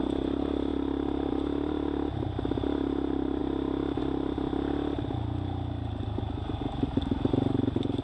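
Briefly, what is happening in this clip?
Dual-sport motorcycle engine idling.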